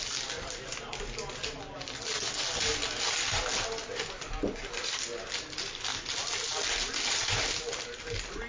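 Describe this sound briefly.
Stacks of baseball trading cards being handled: card stock rustling and sliding, with irregular light taps as stacks are set down on the table.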